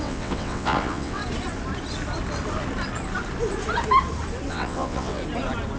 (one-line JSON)
{"title": "Flushing, Queens, NY, USA - Sidewalk Life Outside Main Street Food Court", "date": "2017-03-04 12:20:00", "description": "Sidewalk life outside Main Street Food Court, including a good example of the continual airplane traffic overhead", "latitude": "40.76", "longitude": "-73.83", "altitude": "12", "timezone": "America/New_York"}